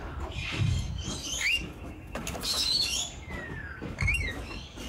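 Rainbow lorikeets chirping and screeching: a handful of short, separate calls, one rising and one falling in pitch, with the loudest screech about halfway through.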